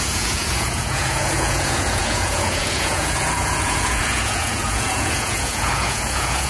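Water spraying onto a window air conditioner unit, rinsing bleach and soap cleaner off its coils: a steady rushing spray.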